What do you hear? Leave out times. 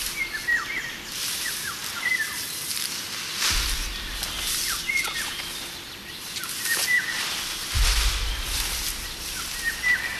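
Small woodland birds chirping.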